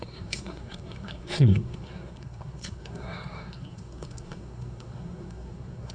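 Soft green-apple yogurt agar-agar jelly being bitten straight out of a paper drink carton and chewed, with many small clicking mouth noises. A short vocal sound falling in pitch comes from the eater a little under one and a half seconds in, and is the loudest thing heard.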